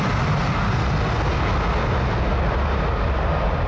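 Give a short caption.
Jet airliner's engines running loud.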